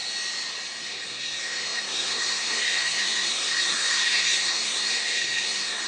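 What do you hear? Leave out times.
Boeing 757 turbofan jet engines with a steady high whine over a rushing roar of noise, growing gradually louder.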